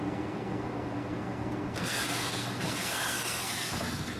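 Corded electric drill driving a 2.5-inch screw into wood, in two runs starting about two seconds in; the motor's whine drops in pitch as the screw bites and loads it.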